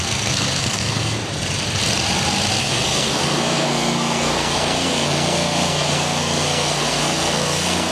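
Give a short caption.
Small single-driver quarter-scale pulling tractor's gasoline engine running hard under load as it drags a weight sled, a steady drone that holds one pitch.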